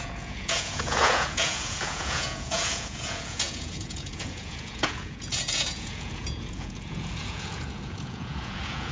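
Gravel chips being scooped and tipped into a plastic pan: several irregular rattling, crunching bursts of stones in the first six seconds, then only a steady low background noise.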